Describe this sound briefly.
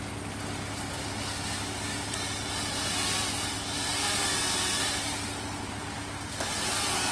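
A truck's diesel engine idling steadily.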